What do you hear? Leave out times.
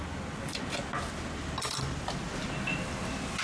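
Irregular clinks and knocks of metal kitchenware, about eight in all.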